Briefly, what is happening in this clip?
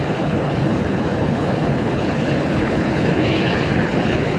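Steady, even rumble of distant city traffic and electric commuter trains heard from high above, with no single pass standing out.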